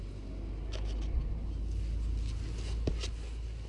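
2010 Yamaha TZR50's 50cc two-stroke single running on choke just after a cold start, with a few sharp clicks about one and three seconds in.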